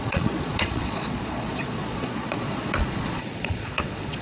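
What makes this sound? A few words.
taps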